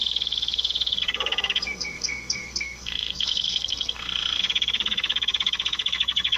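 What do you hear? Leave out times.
Domestic canary singing: long, fast trills of rapidly repeated notes, each held at one pitch before switching to another.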